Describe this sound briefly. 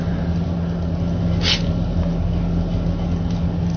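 Eating sounds.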